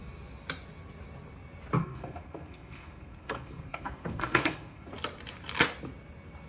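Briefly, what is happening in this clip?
Chandler & Price platen letterpress being worked through its cycle: irregular metallic clanks and clicks from the platen, roller arms and linkage.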